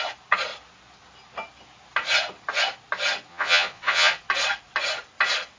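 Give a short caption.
A knife blade scraping the factory varnish off a store-bought wooden ax handle in rough strokes.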